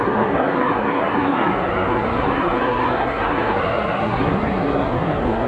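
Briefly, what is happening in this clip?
Heavy surf breaking and washing up a pebble beach, a loud continuous rush that swells and eases as each wave comes in.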